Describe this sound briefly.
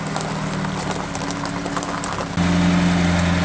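Small old four-cylinder car engine of a vintage upright Ford saloon idling and running at low speed while the car is eased into a parking spot.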